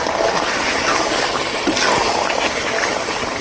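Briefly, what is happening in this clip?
Chicken curry, just thinned with water for gravy, sizzling and sloshing in a kadai over a wood-fired clay stove as a spatula stirs it.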